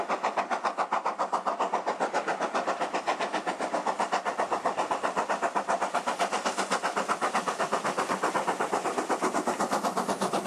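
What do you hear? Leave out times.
Steam train running, with rapid, even exhaust beats from a working steam locomotive.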